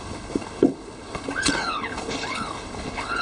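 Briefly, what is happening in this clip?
Six-day-old kitten mewing repeatedly in short, high, thin cries while its mother licks it.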